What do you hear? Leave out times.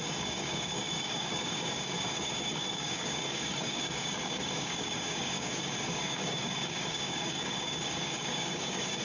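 Small electric mini blender with the motor head on top of the jar, running steadily with a constant high whine as it blends greens, berries and milk into a smoothie. A few plastic knocks come first as the motor head is seated.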